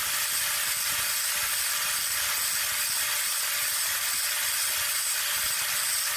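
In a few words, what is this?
angle grinder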